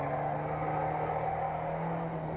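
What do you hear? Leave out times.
Lada Niva (VAZ 2121) engine revving as the off-road car pushes through a water-filled mud trench.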